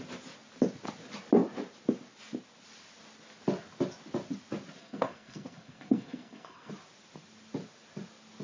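Bengal cat and Cavalier King Charles spaniel play-fighting: irregular soft thumps and scuffles of paws and bodies on a rug, the loudest bump about one and a half seconds in, with low growling at times. A short run of light high clicks comes near the end.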